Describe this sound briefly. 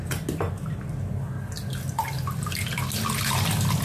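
Water dripping and splashing back into a glass bowl as a slice of soaked white bread is squeezed out by hand.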